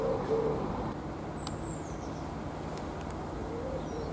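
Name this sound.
pigeon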